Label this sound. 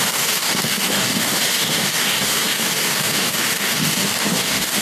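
boiling water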